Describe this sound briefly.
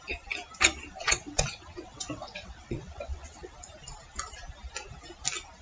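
Light, irregular clicks and taps of wooden chopsticks against a plate and a small bowl during eating.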